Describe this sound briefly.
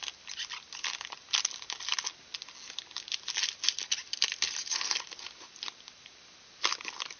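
Foil wrapper of a baseball card pack crinkling and tearing as it is opened by hand, in many short irregular crackles.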